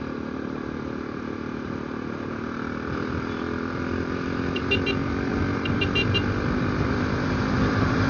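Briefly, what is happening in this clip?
Bajaj Pulsar NS200 single-cylinder motorcycle engine running under way.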